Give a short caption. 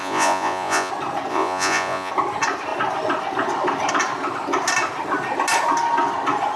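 Fabric inspection machine running, cloth feeding steadily through its rollers under a measuring wheel, with scattered sharp clicks and brief squeaks now and then.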